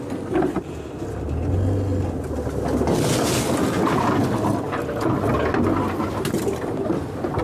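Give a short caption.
Game-drive vehicle pushing slowly through thick bush.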